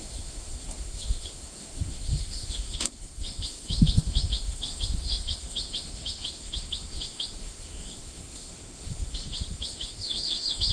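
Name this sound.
bird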